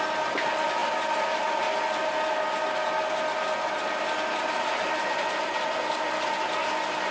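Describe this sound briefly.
Vertical milling machine running steadily with a whine of several tones as an end mill cuts an aluminium bronze crosshead.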